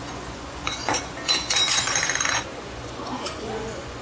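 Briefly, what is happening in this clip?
Stainless steel tableware clinking.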